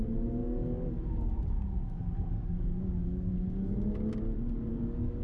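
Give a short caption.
Car engine under load, heard from inside the cabin.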